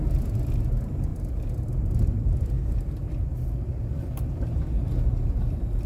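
Steady low rumble of a car driving, its engine and road noise heard from inside the cabin, with one faint click about four seconds in.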